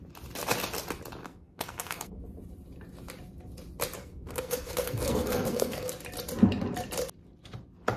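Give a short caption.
Plastic bouquet wrapping crinkling and tearing as it is pulled off a bunch of flowers.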